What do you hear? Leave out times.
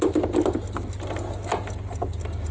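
Lister HA4 diesel generator running steadily under the house load, a low drone in the background.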